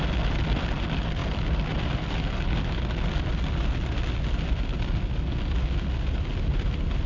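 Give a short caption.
Heavy rain hitting a car's windshield and roof while driving, mixed with tyre noise on the wet road, as a steady loud hiss.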